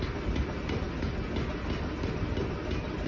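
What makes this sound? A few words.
power hammer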